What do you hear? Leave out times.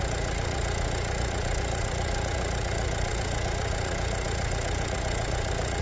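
Diesel engine idling steadily, with a thin steady high-pitched tone over it.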